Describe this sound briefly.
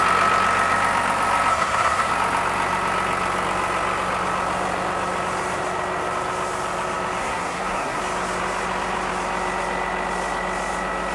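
Massey Ferguson 6485 tractor's six-cylinder diesel engine idling steadily, with a steady high whine over it.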